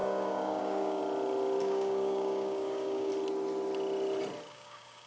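A grand piano chord held and left ringing, then damped about four and a half seconds in as the keys are let go. After it only a few faint ticks are heard.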